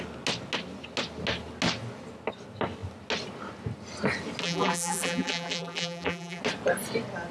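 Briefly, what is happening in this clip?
Chalk knocking against a blackboard while writing.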